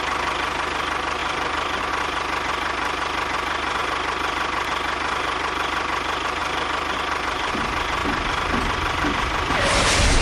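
Small engine-like motor of a miniature toy tractor running steadily with a rapid, even chugging. About nine and a half seconds in it swells into a louder, rougher rumble for about a second.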